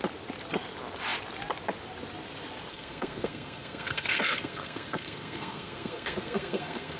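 Scattered wet clicks and ticks of hands pulling fat and entrails out of a large snake's opened body, with a short noisy rasp about four seconds in.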